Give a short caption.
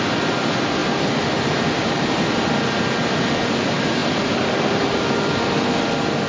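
Edge sanding line running: a steady, loud mechanical noise of sanding machines and their dust extraction, with faint hum tones.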